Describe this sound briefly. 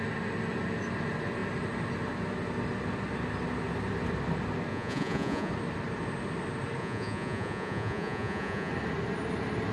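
Off-road dump truck's diesel engine running steadily, heard from inside the cab as the truck drives downhill over rough dirt. The engine note shifts a little in pitch along the way, and there are a couple of sharp knocks.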